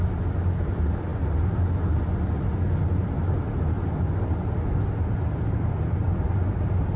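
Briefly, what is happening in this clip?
Steady deep rumble of road and tyre noise from a car cruising at highway speed, heard from inside the car, with a few faint ticks.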